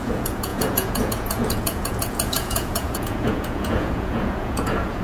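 Wire whisk beating two eggs in a small glass bowl, its tines clicking against the glass in a rapid, even rhythm of about six clicks a second. The clicking starts about half a second in and stops shortly before the end.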